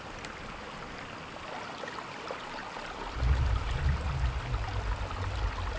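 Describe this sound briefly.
A shallow stream running steadily over gravel.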